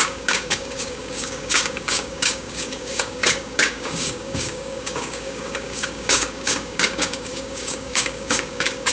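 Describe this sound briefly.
A tarot deck being shuffled by hand: an irregular, continuous run of soft card snaps and slaps.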